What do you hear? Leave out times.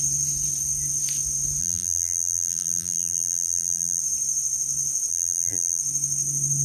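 Steady high-pitched insect chorus in two even tones, with a low hum that fades in and out underneath.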